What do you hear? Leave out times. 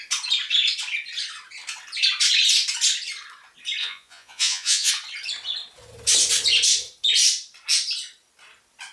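Budgerigar chattering.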